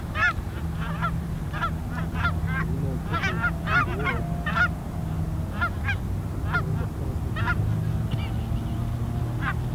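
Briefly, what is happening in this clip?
A flock of Canada geese honking in flight.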